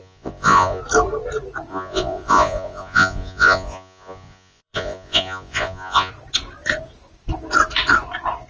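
A boy biting and chewing crispy batter-fried corn fritters and chicken feet close to a clip-on microphone: irregular crisp crunches, with a short lull about halfway.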